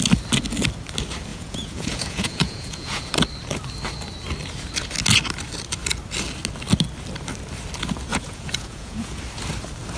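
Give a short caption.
Hand digging in soil and small stones with a thin metal hand tool: scattered scratches, scrapes and small clicks.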